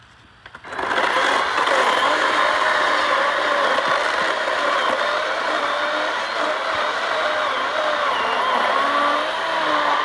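14-inch electric chainsaw running while cutting into a tree stump, its motor pitch wavering as the load changes. It starts about half a second in and cuts off sharply about a second before the end.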